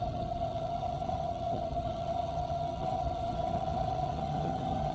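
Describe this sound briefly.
FPV quadcopter's motors and propellers in flight, heard through the Runcam 3S action camera's onboard microphone: a steady whine that wavers slightly in pitch, over a low rumble of wind on the microphone.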